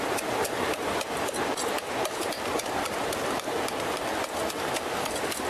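Wooden stick pounding and crushing charcoal lumps in a stainless steel pot: a quick, irregular run of sharp crunches and clicks, several a second, over a steady hiss.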